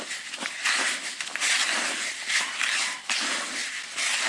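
Fine-ground dry fishing groundbait being stirred and rubbed together by hand in a plastic bucket: an uneven rustling and scraping of dry crumbs.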